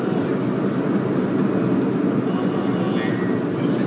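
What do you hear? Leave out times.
Steady low rumble of a car driving at road speed, heard from inside the cabin: tyre and engine noise.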